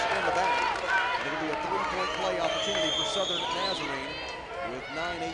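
Basketball gym ambience after a made layup and foul: overlapping voices of players and crowd, with sneakers squeaking on the hardwood court.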